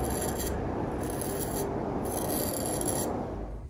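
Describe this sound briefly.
Sharpening stone on the arm of a TSPROF K03 guided sharpening system scraping back and forth along the edge of a Damascus steel knife blade.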